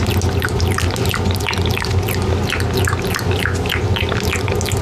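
Rapid, irregular soft clicks made close to a sensitive microphone, over a steady low hum.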